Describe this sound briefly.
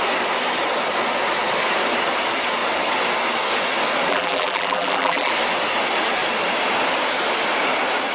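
Freight train of container and tank-container wagons rolling past: a loud, steady rush of wheels on rail, with a regular clickety-clack over the rail joints.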